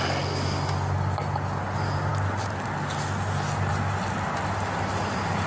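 A few light, sharp clicks of a glass beaker being handled on an electric hot plate, over a faint low hum.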